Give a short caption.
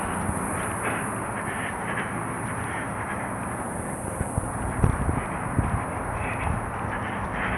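Metal shopping cart pushed along a concrete sidewalk, its wheels and wire basket rattling and knocking irregularly over a steady background noise.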